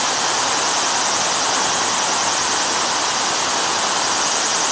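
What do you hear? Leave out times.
Steady, even outdoor background hiss with no distinct calls or events.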